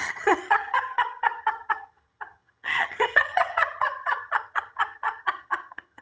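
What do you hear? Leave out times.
A woman laughing in about five long bouts, each a rapid run of ha-ha pulses, with short breaths between. It is laughter without any cause, laughing alone as practised in laughter yoga.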